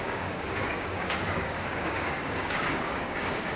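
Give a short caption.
Small electric kiddie train ride running around its circular track: a steady hum and rumble from the motor and wheels on the rails, with a few faint clicks.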